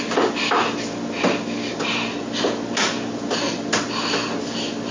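Scattered light clicks and knocks, about seven of them at uneven intervals, from a plush toy rocking horse's wooden frame and handle as a toddler handles and rocks it.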